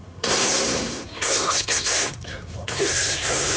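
A man blowing hard onto his cupped hands, three long breathy blows, each about a second.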